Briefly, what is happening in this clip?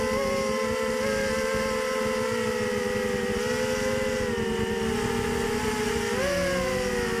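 Small FPV quadcopter's electric motors and propellers whining steadily as it flies. The pitch dips and rises with the throttle.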